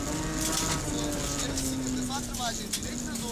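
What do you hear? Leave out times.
Rally car engine heard from inside the cabin, revving hard and changing gear: its pitch climbs and drops sharply again and again through the gears. Gravel clatters against the car's underside.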